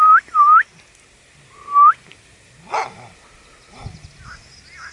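Four short whistles, each rising at the end: three in quick succession, then one more about a second later. A single short bark-like call follows, quieter than the whistles.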